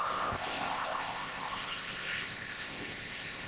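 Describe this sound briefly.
Hypertherm Powermax85 plasma torch on a CNC table, a steady hiss of air and arc cutting 10-gauge steel at 45 amps with FineCut consumables.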